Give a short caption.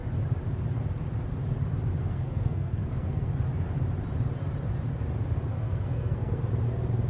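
Steady low rumble of outdoor background noise.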